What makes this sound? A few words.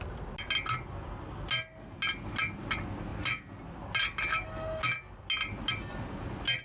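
metal bar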